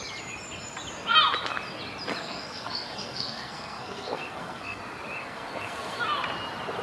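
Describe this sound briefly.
Small birds chirping and singing over a steady background hiss.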